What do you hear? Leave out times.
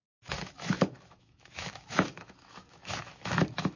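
Kitchen knife chopping napa cabbage on a cutting board.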